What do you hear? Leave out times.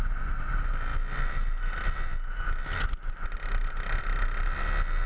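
Go-kart engine running as the kart drives on an ice track, heard from on board.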